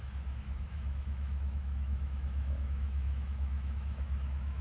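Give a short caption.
Diesel locomotive engine running in the distance with a deep, steady sound.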